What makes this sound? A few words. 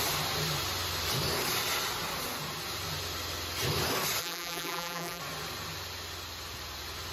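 car engine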